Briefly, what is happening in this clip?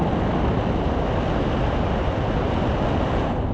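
Airflow buffeting a camera microphone during a paraglider flight: loud, steady wind noise that eases briefly a few times.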